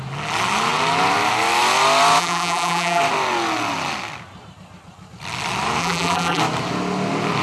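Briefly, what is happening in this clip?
Demolition derby truck engine revving in long swells.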